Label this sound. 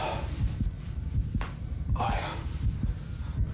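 breathing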